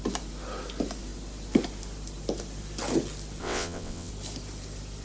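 Footsteps knocking on wooden floorboards, a few scattered steps in the first couple of seconds, then two breathy, sobbing breaths about three seconds in, over a steady low hum.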